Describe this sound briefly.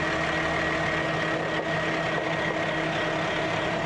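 Diesel-electric locomotives idling: a steady, unchanging engine drone with a constant hum.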